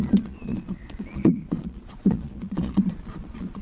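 Factory dash speaker of a Citroën C1 being wiggled and pulled by hand out of its plastic dashboard mounting: a series of irregular knocks and plastic clunks.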